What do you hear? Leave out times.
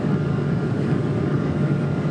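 Cabin noise of an Airbus A220 climbing after takeoff: a steady drone of its Pratt & Whitney PW1500G geared turbofan engines and the rushing airflow, heard from a window seat over the wing. A low hum and a few faint steady tones sit within it.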